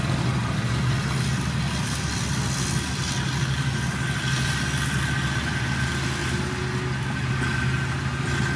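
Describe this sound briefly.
Small Komatsu crawler bulldozer's diesel engine running steadily under load with a low hum while it pushes soil.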